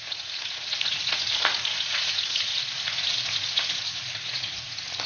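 Chopped green chillies and garlic cloves sizzling in hot oil in a kadhai, a steady hiss with scattered sharp pops and crackles.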